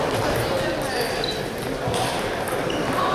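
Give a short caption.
Celluloid table tennis ball in a rally, struck by rackets and bouncing on the table.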